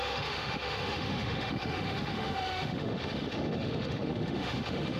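Diesel tractor engine running steadily under load while pulling a tine cultivator through dry soil. A thin steady whine sits over the rumble and fades out about three seconds in.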